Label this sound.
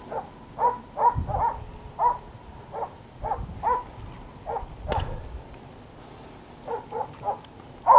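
dog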